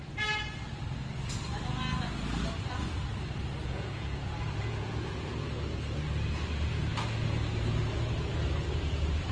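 Street traffic rumbling steadily, with a short vehicle horn toot a little under half a second in and another brief pitched sound around one and a half to two and a half seconds in.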